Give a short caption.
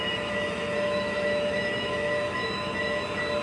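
HO-scale model train running on the layout: a steady electric motor hum over a fast, even rattle of wheels on track.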